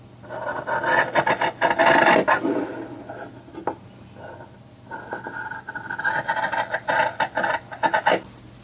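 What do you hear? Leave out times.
Fabric shears cutting through linen along a drawn thread: two spells of rapid snipping.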